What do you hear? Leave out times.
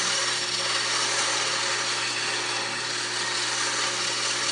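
Jet wood lathe running with a steady motor hum while a turning tool cuts the spinning old-oak bowl blank.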